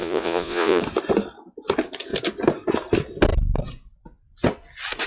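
Rustling and crackling handling noise with many sharp clicks and taps, as a wig grip band and wigs are handled close to the microphones. It stops for a moment about four seconds in, then starts again.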